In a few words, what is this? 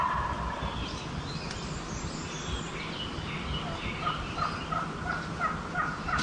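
turkey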